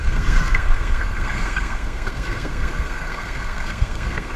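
Water sloshing and lapping around the stern of a small boat, with wind rumbling on the microphone and a faint steady tone.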